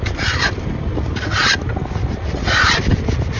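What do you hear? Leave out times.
Antique metal filister (rabbet) plane taking repeated rasping strokes along a wooden window sash, shaving a glued-in pine parting-bead Dutchman flush with the sash side.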